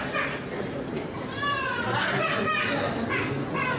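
Indistinct chatter of museum visitors, with a high-pitched voice, likely a child's, rising above it several times.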